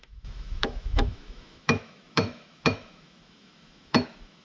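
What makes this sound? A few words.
cordless drill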